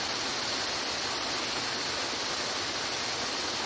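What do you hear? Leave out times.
Stream water rushing, a steady even rush that does not let up.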